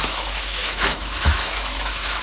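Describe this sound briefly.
Hand in a thin plastic glove mixing and squeezing raw minced chicken momo filling in a steel pot.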